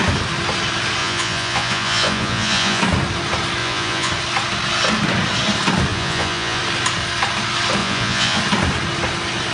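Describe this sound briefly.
Automatic bucket-handle making machine running as it forms iron wire into handles.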